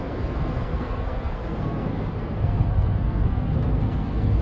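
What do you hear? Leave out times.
Busy city street: traffic engines running and passing, with wind buffeting the microphone as a low rumble.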